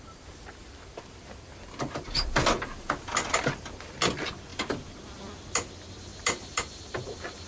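The truck's door handle and latch clicking and knocking as the door is worked open: a scatter of short sharp clicks starting about two seconds in, a quick cluster first, then single clicks spaced out.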